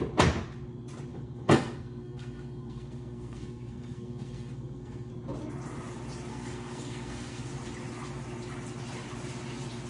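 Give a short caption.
Off-camera household sounds over a steady low hum.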